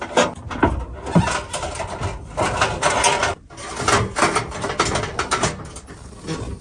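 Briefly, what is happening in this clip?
Irregular knocks, clanks and rustling as a two-burner propane camp stove is handled, set out and its metal lid opened in a cramped space.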